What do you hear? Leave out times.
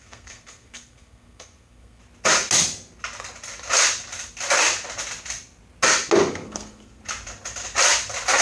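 Modified Nerf Retaliator pump-action dart blaster being primed and fired again and again.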